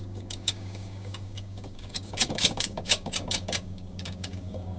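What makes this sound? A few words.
battery cable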